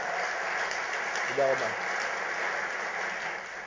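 Audience applauding steadily, dying away near the end, with a brief voice heard through it about one and a half seconds in.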